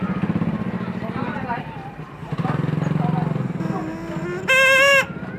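A vehicle horn honks once, loud and about half a second long, near the end, over a low steady engine hum and voices.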